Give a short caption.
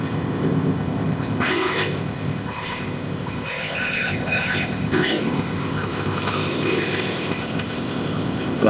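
Road traffic heard from a moving vehicle, with steady engine and road noise and vehicle horns honking.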